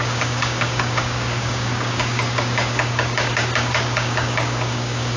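Red-bellied woodpecker tapping with its bill inside its nest cavity, excavating wood: a few light taps about half a second in, then a longer run of quick taps, roughly four to five a second, until near the end. A steady low hum runs underneath.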